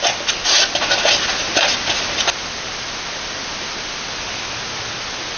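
Hands and sleeves rubbing and knocking against parts deep in an engine bay while reaching for a catch can's drain plug: a run of short scrapes and clicks for about two and a half seconds, then only a steady hiss.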